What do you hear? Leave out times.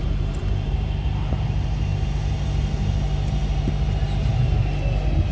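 Class 323 electric multiple unit heard from inside the carriage while running: a steady rumble of the wheels on the track with a low electrical hum.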